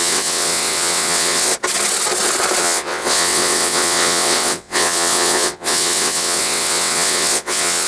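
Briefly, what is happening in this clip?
Fine sandpaper rubbed by hand back and forth over the copper face of a copper-clad PCB blank, cleaning dirt off the copper layer.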